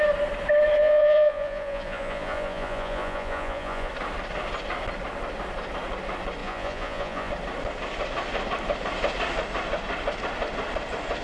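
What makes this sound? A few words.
steam locomotive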